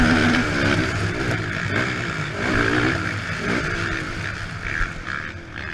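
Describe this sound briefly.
Honda TRX450R quad's single-cylinder four-stroke engine revving up and falling back again and again as it is raced hard, with wind noise on the rider-mounted microphone.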